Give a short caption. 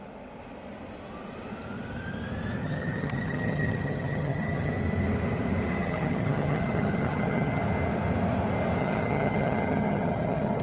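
Boeing 737 jet engines spooling up to takeoff power.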